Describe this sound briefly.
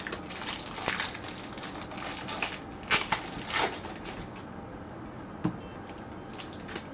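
Trading-card pack wrappers crinkling and tearing open, with cards slid and flicked against each other in gloved hands: irregular bursts of rustling with a couple of sharp clicks.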